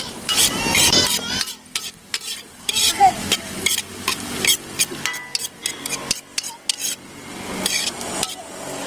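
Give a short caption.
A metal ladle stirring and scraping in an iron kadai, ticking irregularly against the pan, while shallots, dried red chillies and curry leaves sizzle in hot oil.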